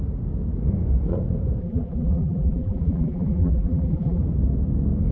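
Motorcycle engines running at low speed in a slow-moving pack of bikes, a steady low rumble heard from one of the motorcycles.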